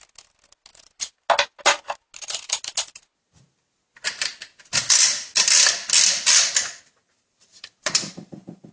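Metal clicks, scrapes and rattling from an IAC Hawk 982 pump-action shotgun being handled as its barrel is put back on. Scattered sharp clicks come first; about halfway through there is a denser run of rapid clatter, and a shorter rattle follows near the end.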